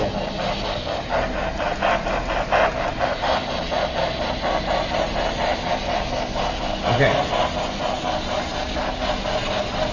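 Handheld spirit box sweeping rapidly through radio stations: continuous choppy static cut into quick short bursts, with brief snatches of broadcast sound.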